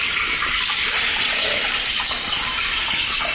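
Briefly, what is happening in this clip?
Water poured from a glass measuring jug into a Thermomix's stainless-steel mixing bowl.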